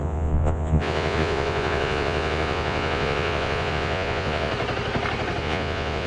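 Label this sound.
motorcycle engine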